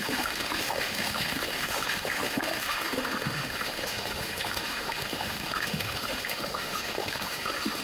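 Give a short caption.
Water from a garden hose splashing steadily into a shallow tarp-lined pool.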